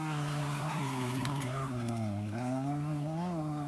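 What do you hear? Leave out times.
Peugeot 205 rally car's engine on a gravel stage. Its pitch falls as the car slows into a bend.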